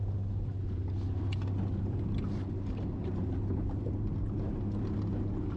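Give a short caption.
Jet-drive outboard motor running steadily under way, with an even, low engine hum as it pushes a flat-bottom jon boat across the water.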